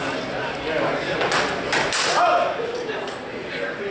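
Steel longswords striking in a sparring exchange: a few sharp strikes about one and a half to two seconds in, followed by a short shout, with voices around.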